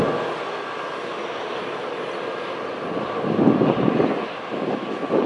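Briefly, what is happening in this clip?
NJ Transit commuter train running past.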